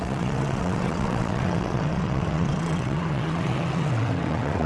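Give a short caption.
Diesel engines of road-paving machines, a Cat 420E IT backhoe loader and an asphalt paver, running steadily.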